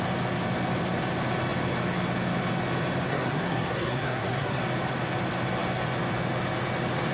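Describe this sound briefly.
GE H80 free-turbine turboprop of a DHC-3 Otter seaplane running steadily after start, heard inside the cockpit.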